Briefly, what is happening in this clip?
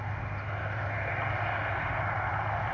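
A John Deere S690 combine and a John Deere 9460RT track tractor running in the field, a steady low engine hum under a broad mechanical drone.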